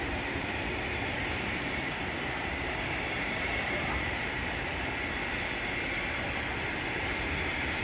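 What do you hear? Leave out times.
Freight train's loaded container flat wagons rolling steadily past: a continuous rumble of steel wheels on the rails.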